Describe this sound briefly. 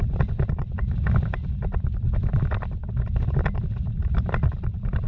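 A vehicle driving fast over a rough dirt road, heard from inside the cabin: a loud, steady low rumble from the engine and tyres, with constant small rattles and knocks as it jolts over the bumps.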